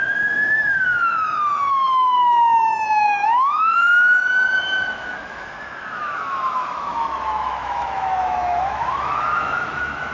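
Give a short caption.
Police sirens of Ford Police Interceptor Utility patrol cars sounding a wail.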